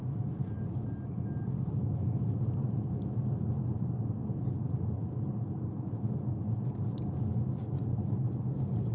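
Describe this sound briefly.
Steady low rumble of a car's engine and tyres on the road, heard from inside the moving car's cabin, with a few faint ticks.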